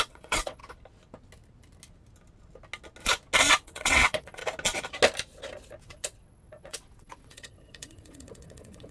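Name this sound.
knocking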